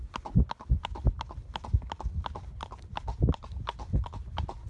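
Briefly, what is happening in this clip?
A horse's hooves clip-clopping on a paved road in a steady, even four-beat gait, one sharp knock after another.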